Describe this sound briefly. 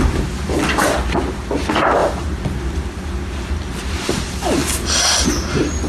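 Scattered knocks and taps from handling and tapping a tablet.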